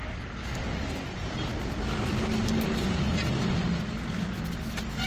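Low, steady engine rumble of a motor vehicle, swelling about halfway through and easing off again, with a few light clicks over it.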